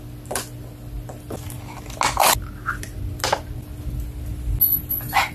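Short rustling and crinkling noises as props are handled, among them a handful of grass stalks. The louder noises come about two seconds in.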